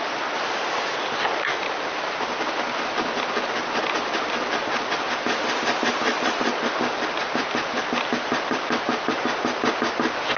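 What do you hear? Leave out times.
A normal wooden graphite pencil scratching on paper in quick back-and-forth strokes, shading in drawn numbers; quiet.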